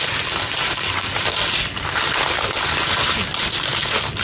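Small plastic bags of diamond-painting drills crinkling and rustling as they are handled, a steady run of sharp crackles.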